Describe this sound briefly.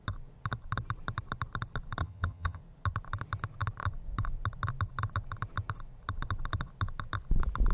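Fast, dense crackling and scratching right against the microphone, as in ASMR ear triggers.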